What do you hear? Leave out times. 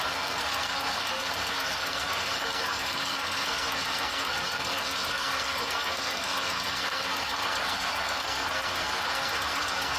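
Drive motor in the chassis of an enMotion automatic paper towel dispenser running continuously, a steady hum that holds the same pitch and level.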